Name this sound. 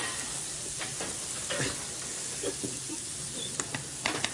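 knife chopping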